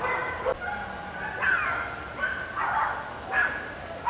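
Dogs yipping and barking: a run of short, high calls about every half second to second, starting about one and a half seconds in.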